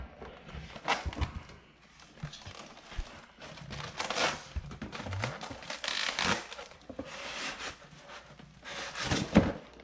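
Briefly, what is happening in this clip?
Plastic packaging wrap crinkling and rustling in several louder bursts, with a few light knocks, as the parts of an electric grill are unwrapped and handled.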